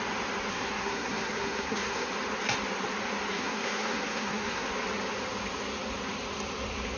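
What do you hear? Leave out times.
Honeybee swarm buzzing, a dense, steady hum.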